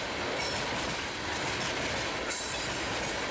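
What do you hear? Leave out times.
Freight train tank cars and coil cars rolling past at close range: a steady rumble with the wheels clacking over rail joints, and a few short high-pitched squeals from the wheels.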